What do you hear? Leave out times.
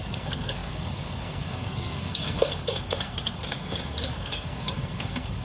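Steady low engine rumble.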